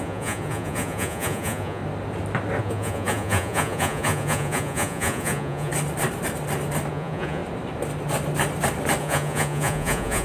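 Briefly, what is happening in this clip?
Food being grated on a flat handheld metal grater.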